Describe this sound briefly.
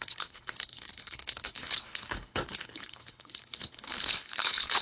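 Plastic shrink-wrap on a toy capsule ball being slit with an Irwin utility knife and peeled away.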